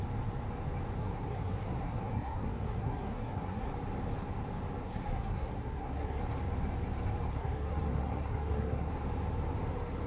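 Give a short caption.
City bus running along the road, heard from inside the passenger cabin: a steady low engine and road rumble with a faint constant whine.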